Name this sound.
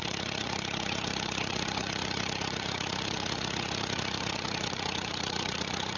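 tractor engine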